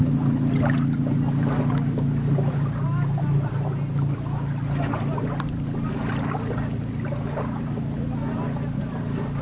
Molėtai, Lithuania, lake Bebrusai, boats
boats swaying at the shore of the lake...